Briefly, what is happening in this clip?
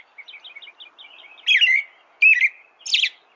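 American robin singing.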